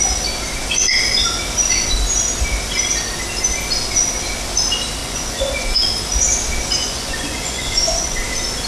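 Small birds chirping in the background, many short high chirps at varying pitches scattered all through. Underneath are an irregular low rumble and a faint steady hum.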